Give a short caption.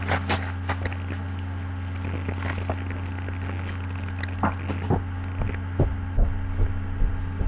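A steady low hum throughout.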